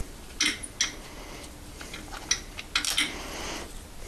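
A few faint, separate clicks and light clinks of small metal parts and tools being handled during engine teardown work.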